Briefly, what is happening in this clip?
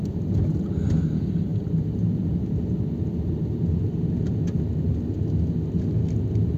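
Steady low rumble of a car's engine and tyres heard from inside the cabin while driving slowly over a rough dirt road, with occasional knocks from bumps.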